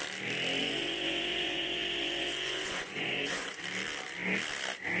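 Motor-driven grass chopper running and shredding grass, with a steady hum and a hiss of cutting blades. Its pitch sags and recovers a few times over the last couple of seconds as the blades take load.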